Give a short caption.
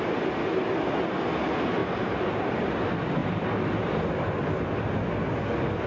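Boeing 747's jet engines at takeoff thrust as it lifts off, a steady loud rushing noise.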